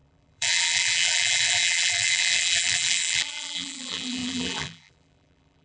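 A small high-speed electric power tool runs loudly for about three seconds. It is then switched off and its motor winds down with a falling whine over about a second and a half.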